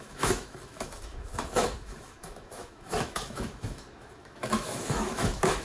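Cardboard box being opened: a box cutter slitting the packing tape and the flaps being pulled apart, in a series of short scraping, tearing bursts, the loudest near the end.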